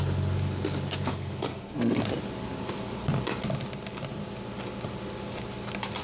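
Close-up chewing of a mouthful of salad with croutons and sesame sticks: scattered soft crunches and wet mouth clicks, one louder about two seconds in. A low steady hum underneath cuts out about two seconds in.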